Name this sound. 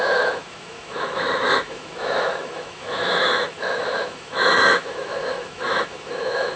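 breathing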